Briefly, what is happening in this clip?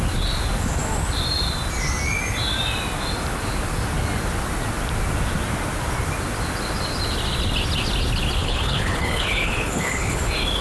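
Small birds chirping and twittering.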